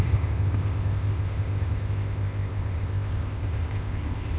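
Heavy truck's diesel engine droning steadily under about 40 tonnes of load, with road noise, heard from inside the cab.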